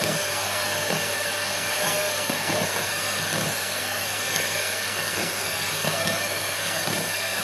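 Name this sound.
hand mixer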